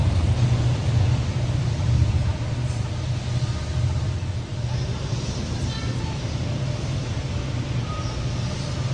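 Street traffic: a steady low rumble of car engines and tyres, loudest in the first couple of seconds and easing slightly after.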